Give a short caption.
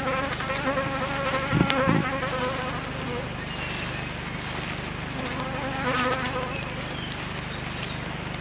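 Kākāpō chick giving faint buzzing begging calls as it is fed. There are two bouts.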